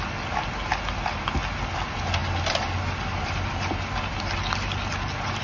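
A spatula stirring thick cream in a bowl: scattered soft clicks and taps as it works the cream against the bowl, over a steady low hum that grows a little stronger about one and a half seconds in.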